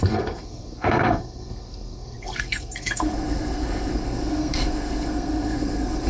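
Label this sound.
pouring water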